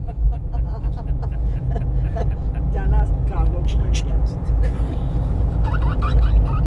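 Steady low rumble of road and engine noise inside a moving car's cabin, with faint voices talking over it.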